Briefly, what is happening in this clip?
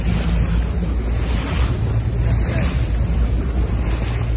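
A motorboat's engine droning steadily as the boat cruises, under wind buffeting the microphone and water rushing past the hull in soft surges.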